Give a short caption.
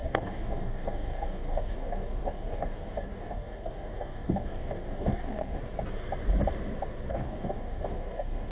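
Road and engine noise inside the cabin of a 2020 Toyota Corolla, heard through the dashcam's microphone.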